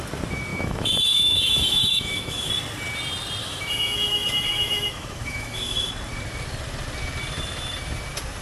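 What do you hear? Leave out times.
Suzuki SF motorcycle riding slowly through congested street traffic, its engine and the road making a low rumble.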